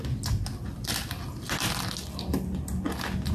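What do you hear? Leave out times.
Close-up chewing and crunching of crispy pata (deep-fried pork knuckle) skin, in irregular crisp crunches over a faint steady low hum.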